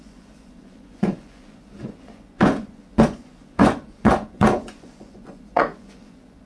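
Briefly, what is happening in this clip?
Hard wooden knocks and taps as turned stretchers and legs are pushed home into the holes of a wooden stool and the stool is knocked on the workbench. About ten knocks.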